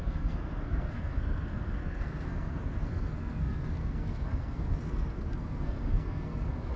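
Wind buffeting the microphone: a steady low rumble that swells and dips slightly.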